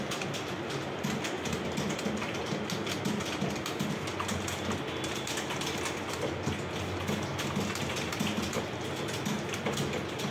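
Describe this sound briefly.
Several computer keyboards being typed on at once: a fast, unbroken clatter of key clicks.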